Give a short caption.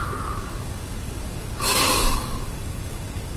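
A man breathing slowly through his mouth while resting.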